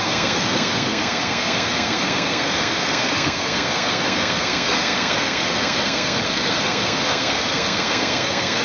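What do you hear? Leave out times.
Waterfall and whitewater rapids rushing in a steady, even wash of falling and churning water.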